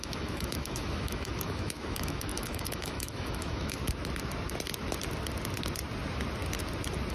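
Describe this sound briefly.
Wood campfire crackling, with irregular sharp pops and snaps scattered throughout.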